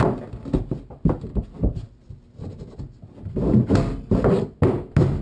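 Black mallet striking PVC pipe fittings to seat them on a cat-perch frame. A few scattered knocks come first, then a short lull, then a quick run of about five hard blows near the end.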